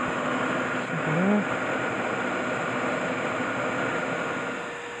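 Steady background machine noise, with a short rising hum-like voice sound about one and a half seconds in; the noise drops somewhat near the end.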